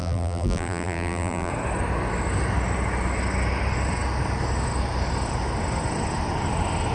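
Wind rumbling on the microphone outdoors, a steady low buffeting with one sharp thump a little under a second in.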